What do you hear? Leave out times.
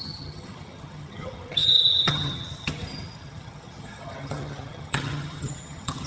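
Basketball game on a hardwood gym floor: the ball bouncing in repeated sharp thuds, sneakers squeaking in short high chirps, and players calling out, all echoing in the large hall.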